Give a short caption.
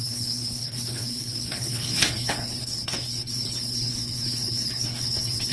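Galvanized sheet-metal duct sections handled and fitted together by hand: scattered light metallic clanks and rattles.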